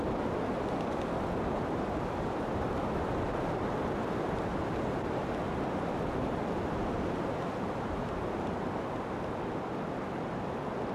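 Steady rush of flowing river water, an even noise with no distinct events.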